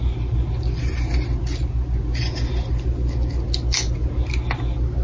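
Kitchen knife cutting and scraping notches into a raw carrot held in the hand: a scattering of short, crisp cuts, with one sharp click about three and a half seconds in that is the loudest.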